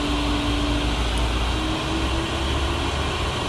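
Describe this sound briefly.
Steady cockpit noise of a Learjet 60XR in descent: an even rush of airflow over the cockpit with the hum of its twin turbofan engines.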